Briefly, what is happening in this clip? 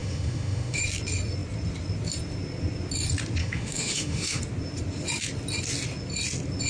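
Fingers poking and scratching at loose sand among dry leaves.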